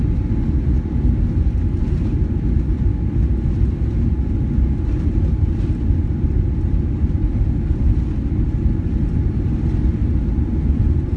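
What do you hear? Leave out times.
Boeing 787 on its takeoff roll and liftoff, heard inside the cabin: a loud, steady low roar of the jet engines at takeoff power and runway rumble, with a faint steady whine above it.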